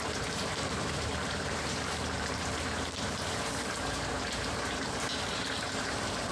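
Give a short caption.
Chicken coconut-milk curry simmering in a steel wok over a gas burner: a steady bubbling hiss with a few scattered light clicks.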